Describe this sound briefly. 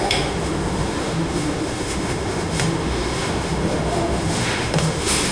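Wooden rolling pin working stuffed dough on a floured glass plate: scattered sharp clicks of wood against glass.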